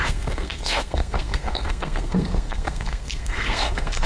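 Close-miked mouth sounds of a person biting into a piece of food and chewing it, with many small sharp clicks.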